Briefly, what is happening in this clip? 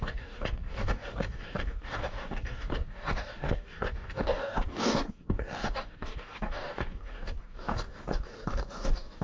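Mountain bike descending fast over loose gravel singletrack: tyres crunching and the bike rattling and knocking over stones in a dense, irregular stream of clicks, with a constant low wind rumble on the microphone.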